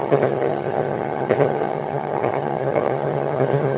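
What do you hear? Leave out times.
JR East E233-7000 series electric commuter train running, heard from inside a motor car.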